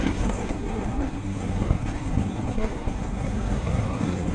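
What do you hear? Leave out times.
Enduro dirt bike engine heard from on board at speed, its revs climbing and dropping again and again as the rider accelerates and shifts gears, over a steady rush of wind on the microphone.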